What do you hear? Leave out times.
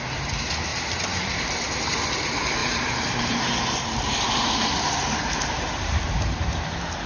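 Rain shower and breezy wind outside, an even hiss.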